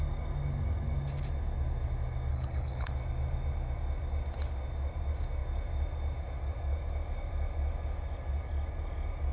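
Idling EMD SD40-2 diesel locomotives, their 16-cylinder two-stroke engines making a steady low rumble. A low hum sits over the rumble and fades out after about four seconds. There is a single sharp click about three seconds in.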